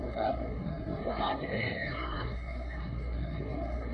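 Distant shouts and calls from players and spectators at a soccer match. There is a loud shout about half a second in and a few more calls over the next two seconds, over a steady low rumble.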